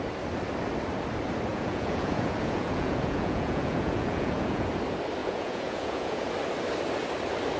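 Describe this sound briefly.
Ocean surf breaking and washing ashore in a steady rush.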